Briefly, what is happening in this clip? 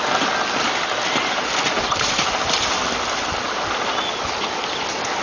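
Horse's hoofbeats on a dirt arena as it canters under a rider.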